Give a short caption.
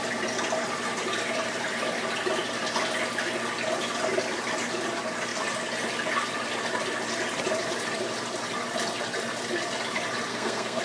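Steady running and splashing water of an aquarium's circulation, with a faint steady hum from its pump.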